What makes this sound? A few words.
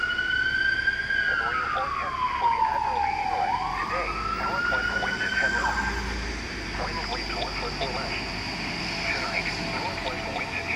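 fire engine siren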